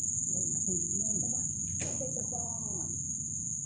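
Steady, high-pitched shrilling of insects, with faint voices underneath.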